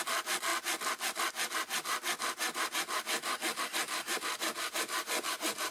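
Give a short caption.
Small curved-blade hand saw cutting through a thin branch in rapid, even strokes.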